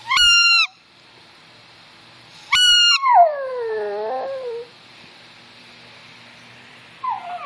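A squeaky toy gives two high, steady squeaks, and right after the second a Yorkshire terrier howls, its voice sliding down in pitch for about a second and a half. Near the end the dog gives a shorter howl that falls away.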